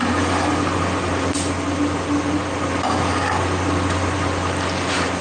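Spatula scraping and tapping against a nonstick frying pan as it presses and shifts an egg sandwich frying in the pan. There are a few sharp clicks over a steady low hum, the loudest about three seconds in.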